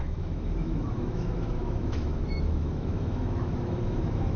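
Isuzu city bus running along the road, heard from inside the cabin at the front: a steady low engine and road rumble, with a few short rattles, one about two seconds in.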